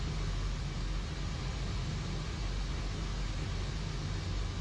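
Steady flight-deck noise of an Airbus A319 in flight on approach: an even, rushing drone with a strong low rumble that doesn't change.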